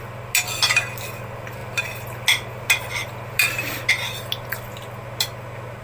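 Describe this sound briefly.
Metal cutlery clinking and scraping on a plate while eating, in irregular sharp clicks, a dozen or more.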